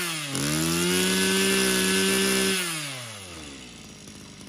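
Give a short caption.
Mitsubishi TL26 26cc two-stroke brush-cutter engine, just pull-started, running at high revs with two short dips.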